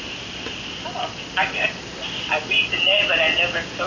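A faint, thin-sounding voice coming over a phone-like speaker, talking in short phrases from about a second in.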